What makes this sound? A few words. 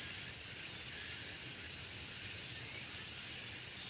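insects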